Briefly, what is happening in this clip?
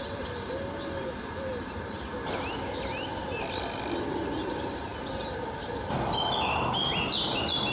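Outdoor ambience with wild birds calling and singing: faint low calls in the first part.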